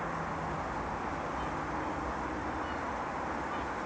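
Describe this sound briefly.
Steady outdoor background noise: an even, constant hiss and rumble.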